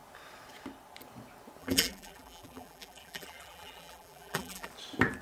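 Metal clicks and knocks of brake pads being fitted by hand into a rear brake caliper, with two louder knocks about one and a half seconds in and near the end.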